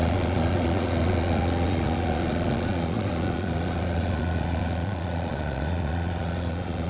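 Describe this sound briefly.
Diesel tractor engine labouring as it pulls a heavily loaded sugarcane trolley, a steady low running drone whose pitch shifts a little with the load.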